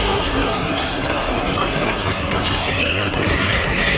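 Big-hall background murmur of voices, with a few faint taps from fencers' footwork on the piste about three seconds in.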